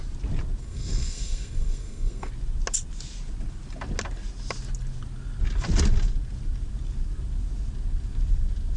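Inside a car's cabin: steady low rumble of the engine and tyres as the car rolls down a ramp, with a few scattered clicks and one louder thump about five and a half seconds in.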